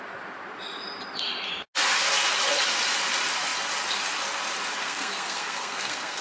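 Hot oil sizzling loudly as a coated pinwheel samosa goes into the deep-frying pan, starting suddenly about one and a half seconds in and easing a little. Before it there is a low hiss and a brief ringing clink.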